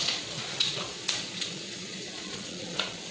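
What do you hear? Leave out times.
Panch phoron spice seeds frying in hot mustard oil: a steady sizzle with scattered sharp pops as the seeds crackle and splutter, the tempering (tadka) stage of the dish.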